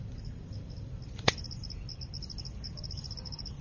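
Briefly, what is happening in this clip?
Insects, crickets by the sound of it, trilling in one high thin tone.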